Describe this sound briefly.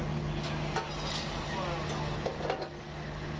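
Metal clanks, knocks and scraping as a POWERCHOCK wheel restraint's steel arm is pulled down from the dock wall and set against a trailer wheel.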